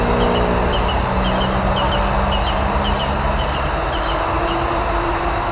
Birds singing, natural gas reduction station drone, cars droning in the distance, passenger train passing by to enter Koprivnica train station. Recorded with Zoom H2n (MS, on a tripod).